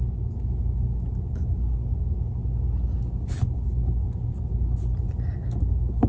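A steady low rumble with a few faint taps, as hands press and flatten a coiled clay base on a wooden tabletop.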